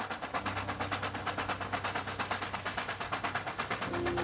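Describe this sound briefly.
China Railways JS-class coal-fired steam locomotive working hard.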